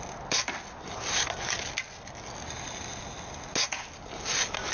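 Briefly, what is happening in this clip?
4.5 mm air rifle firing steel BBs over and over at a plastic target. About thirty sharp cracks, irregularly spaced and often in quick groups of two or three.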